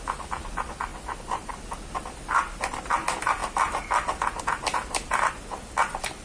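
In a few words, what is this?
multimeter probes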